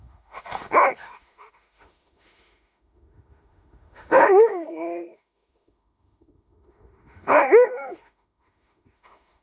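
Malamute giving three vocalisations: a short bark about half a second in, then two longer wavering 'talking' calls a few seconds apart whose pitch bends up and down.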